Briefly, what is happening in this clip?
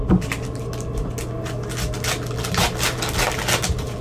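Football trading cards and their packs being handled: rustling and sliding of cards and wrappers in two busy stretches.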